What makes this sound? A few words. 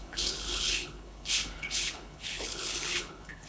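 safety razor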